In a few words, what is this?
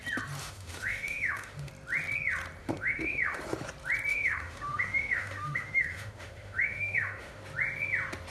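whistle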